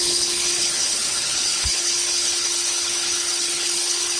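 Cordless drill spinning a rotary cleaning brush against a motorcycle engine's crankcase casing: a steady motor whine with the brush scrubbing the metal. One light knock about one and a half seconds in.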